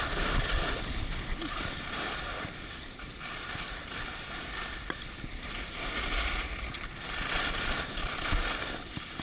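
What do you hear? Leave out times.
Skis sliding and scraping over packed snow on a downhill run, a hiss that swells and fades with each turn, with wind buffeting the microphone and scattered sharp clicks.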